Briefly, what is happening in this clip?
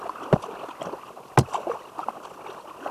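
Kayak paddling: water splashing and trickling around the paddle blades and hull, with many small drips and clicks.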